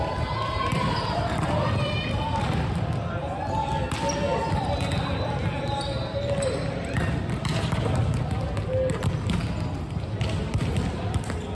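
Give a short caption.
Volleyball rally on an indoor hardwood court.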